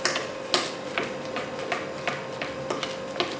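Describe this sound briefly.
Dry spice powders being mixed in a plastic tub.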